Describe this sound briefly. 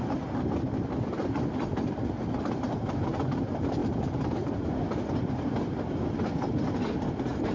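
Narrow-gauge Kangra Valley Railway train running, with a steady rumble and a clatter of wheels on the rails, heard from an open coach doorway.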